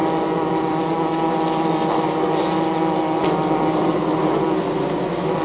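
Steady buzzing hum of honeybees in a hive.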